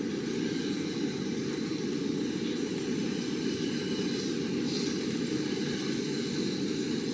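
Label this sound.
room noise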